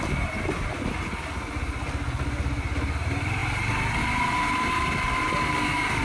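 Motorcycle engine running as the bike rides along a street, a steady low rumble. A faint whine swells and fades again in the second half.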